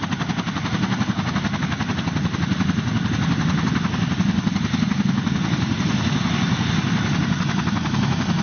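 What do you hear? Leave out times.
Boeing CH-47 Chinook tandem-rotor helicopter running on the ground with both rotors turning: a steady, fast rotor beat under a thin, high turbine whine.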